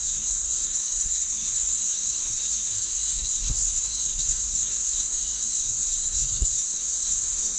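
Steady high-pitched chorus of insects, unbroken throughout, with a faint low rumble and one soft knock about two-thirds of the way through.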